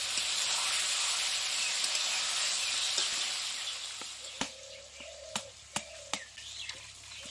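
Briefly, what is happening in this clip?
A machete chopping the husk of a green coconut.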